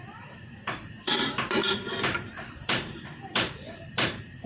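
A metal ladle clinking and tapping against the inside of an aluminium pressure cooker: a series of sharp clinks, roughly two a second.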